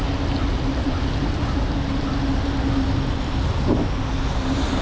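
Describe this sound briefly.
Wind buffeting an action camera's microphone while cycling, a steady low rumble, with a constant low hum underneath.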